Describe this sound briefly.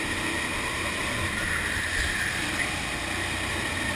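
Go-kart's motor running at speed through a lap, heard from on board, easing off in the tight corners and picking up again on the straights.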